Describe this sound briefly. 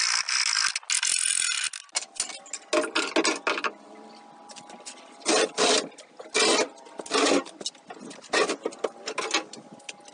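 Pallet wood boards being handled and fitted: scattered knocks, clicks and scrapes of wood on wood.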